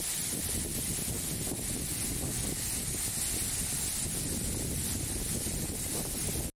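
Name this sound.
waterfall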